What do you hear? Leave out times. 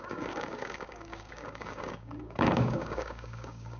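Plastic instant-noodle packet crinkling as it is cut and torn open with a knife.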